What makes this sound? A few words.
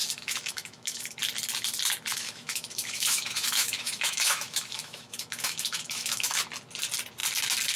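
card pack wrapper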